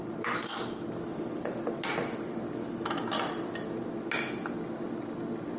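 Four or five short metallic clinks and knocks: a steel espresso portafilter and the grinder's parts being handled and set down on a small scale, one clink ringing briefly. A faint steady hum runs beneath.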